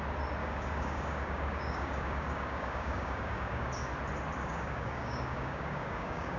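Steady outdoor background hiss with faint, short, high-pitched bird chirps and twitters coming every second or so.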